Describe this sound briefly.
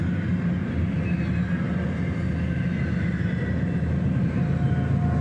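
A long double-stack freight train rolls slowly past with a steady rumble of wheels on the rails and faint wavering wheel squeal.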